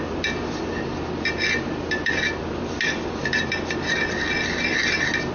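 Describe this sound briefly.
Metal spatula clinking, tapping and scraping against a stainless-steel tray and bowl while cream is spread on sponge cake layers: irregular clinks and short scrapes, denser in a few stretches, over a steady low hum.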